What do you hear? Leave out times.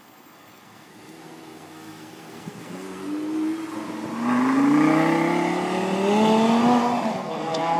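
Lamborghini Gallardo LP560-4's V10 engine pulling away from a standstill and accelerating hard.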